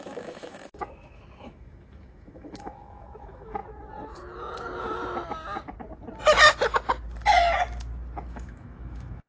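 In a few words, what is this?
chicken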